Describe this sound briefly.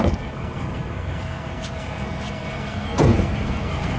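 A vehicle engine idling steadily, with scattered knocks and clicks of work over it.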